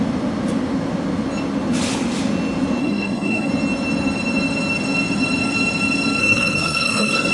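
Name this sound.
electric train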